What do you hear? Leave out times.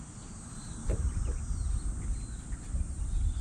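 Wind buffeting the microphone in gusts, a low rumble that comes and goes over faint outdoor background.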